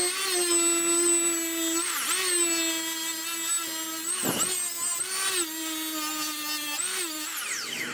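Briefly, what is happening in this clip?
Milwaukee angle grinder with an abrasive disc grinding a steel lawnmower blade clamped in a vise; the motor whine dips in pitch each time the disc bites into the steel and recovers as it eases off.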